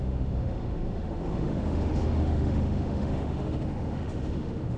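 A small fishing boat's outboard motor running steadily at a low, even pitch.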